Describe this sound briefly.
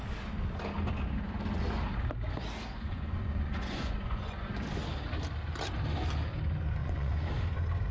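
Bricklaying: a steel trowel scraping and tapping on mortar and clay bricks as they are laid, with sharp clicks.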